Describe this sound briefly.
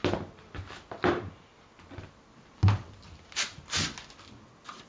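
Footsteps and a few sharp knocks on a hard entryway floor.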